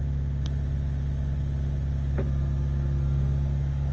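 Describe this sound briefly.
Kubota KX057-5 excavator's diesel engine running steadily at an even speed, with a few faint knocks over it.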